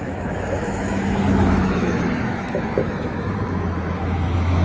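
Road traffic: a steady low vehicle hum over road noise, swelling a little about one and a half seconds in and again near the end.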